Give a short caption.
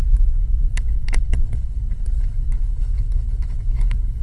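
Scattered small clicks and taps of a precision screwdriver and screws as a laptop's CPU fan and heatsink are unscrewed and handled, over a steady low rumble.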